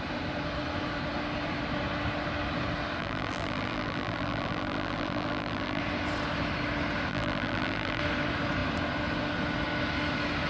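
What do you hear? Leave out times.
Small narrow-gauge diesel locomotive running and hauling a train of steel peat wagons on a field railway, growing steadily louder as it approaches.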